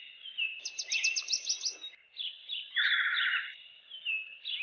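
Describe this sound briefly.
Birds chirping and singing.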